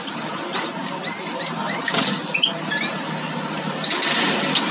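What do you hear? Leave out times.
Caged European goldfinch giving short, high chirps.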